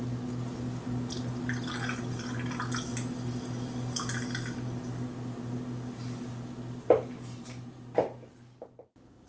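Water dripping from a soaked cloth into a glass of mint-infused carbonated water: faint scattered ticks, then two louder drips about a second apart near the end. A steady low hum runs underneath.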